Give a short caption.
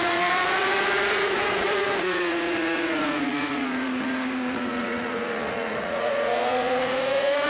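Onboard sound of a racing superbike's engine at race pace. Its note climbs and falls in pitch over and over as the bike accelerates out of corners and slows into them, with short steps in the note between.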